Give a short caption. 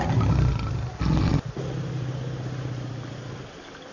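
Big-cat roars and growls in several rough bursts, a tiger's by the picture.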